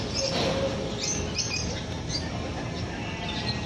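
Birds calling, short high chirps and squawks coming every second or so over a steady background noise.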